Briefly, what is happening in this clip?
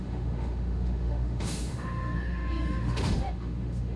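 Vienna U-Bahn train standing at a platform.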